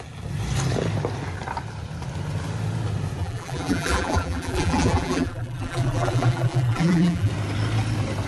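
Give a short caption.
Toyota Tacoma pickup's engine running at low revs while crawling over rocks, its drone rising and falling with the throttle.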